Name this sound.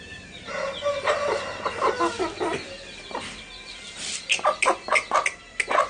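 chicken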